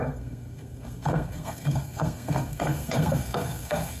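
A wooden spoon stirring dry-sautéing long-grain rice and carrot strips in a pot, scraping across the pan in quick, uneven strokes that start about a second in. There is a brief knock at the very start.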